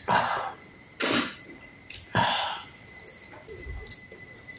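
Close-miked eating sounds from a person eating yam and eggplant sauce by hand: three short, sharp mouth and breath sounds about a second apart, the loudest about a second in.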